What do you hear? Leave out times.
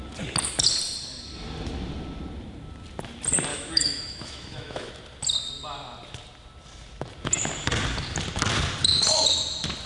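A basketball being dribbled on a hardwood gym floor, a series of sharp bounces in a large hall, with voices calling out at times.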